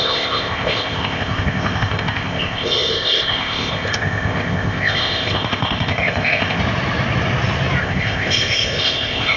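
Outdoor ambience: a steady low rumble, with a few short high chirps and a brief held tone near the start.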